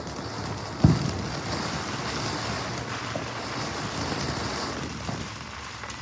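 Red Hot ground fountain firework spraying sparks with a steady hissing crackle, and a sharp bang about a second in. The spray dies down after about five seconds, leaving faint pops.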